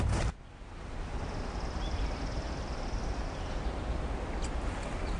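A brief rustle with a sharp click in tall grass cuts off abruptly. Then comes quiet woodland ambience with a faint, high insect trill for about a second and a half, and a few faint ticks near the end.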